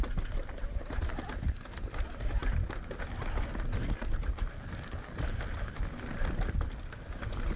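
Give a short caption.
Mountain bike riding fast down a rough dirt trail: wind rushing over the microphone with the tyres rumbling on the ground.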